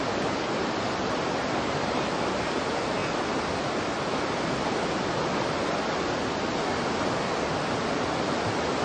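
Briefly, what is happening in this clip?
River rapids rushing: a steady wash of white water.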